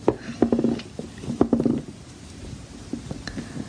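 Handling noise from fingers working a crocheted yarn shoe strap over its button: soft rubbing and a string of small clicks in the first two seconds, then quieter with a few faint ticks.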